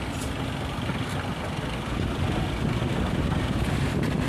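Vehicle engines running in slow road traffic, with a lorry and motorcycles close by: a steady low rumble that grows louder near the end.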